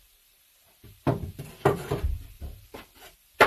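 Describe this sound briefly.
Loose wooden shelf boards knocking and clacking as they are handled and set into place in a wooden shelving unit, a string of irregular knocks in a small room.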